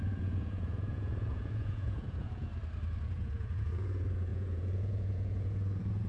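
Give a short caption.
ATV (quad) engine running at a steady riding pace.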